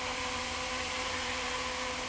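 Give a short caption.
Water blasting from a dam's outlet.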